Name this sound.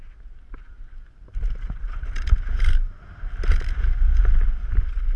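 mountain bike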